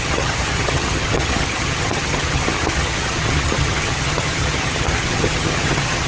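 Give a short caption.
Rain falling in a steady hiss, with single drops landing close by as scattered sharp ticks at irregular intervals.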